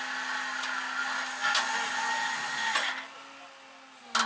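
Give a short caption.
Irregular metallic clanks, clicks and rattles from tie-down hardware being worked at the front wheel of a rollback tow truck's bed, coming in bursts with short gaps. A steady low hum runs underneath.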